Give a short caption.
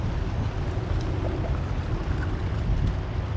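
Steady low wind rumble buffeting the microphone, with a few faint clicks from the pliers working a hook out of a small catfish.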